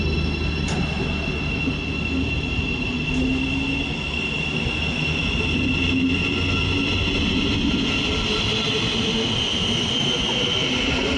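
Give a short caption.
Electric multiple unit running out along the platform, its traction motors giving a high whine that rises slightly as the train gathers speed, over the rumble of wheels on the rails.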